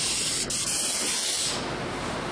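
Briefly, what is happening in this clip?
Undercoating spray gun with a wand spraying Fluid Film oil rust-proofing onto a truck's underbody.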